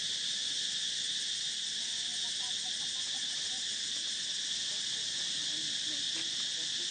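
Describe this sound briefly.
Insects buzzing steadily in a high, continuous drone.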